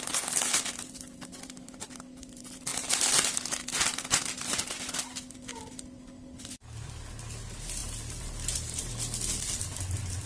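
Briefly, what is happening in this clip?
Plastic instant-noodle packets crinkling and tearing in irregular bursts as they are handled and opened.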